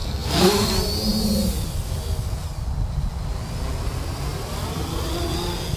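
Quadcopter's four brushless outrunner motors (SunnySky 2212 980kv) spinning 10-inch plastic props in flight: a buzzing whine whose pitch rises about half a second in as it throttles up.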